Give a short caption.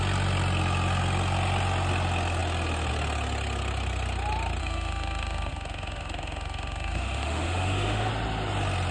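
Swaraj 855 FE 4WD tractor's three-cylinder diesel engine labouring under heavy load as it pulls a trolley loaded with paddy through wet mud.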